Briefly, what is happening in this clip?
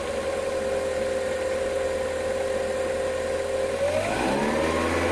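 1999 VW Lupo 1.0 four-cylinder petrol engine idling steadily and being revved.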